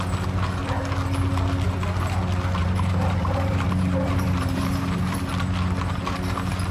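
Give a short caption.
Mule hooves clip-clopping on a paved road as a mule train of wagons passes, with the rattle of rolling wagon wheels.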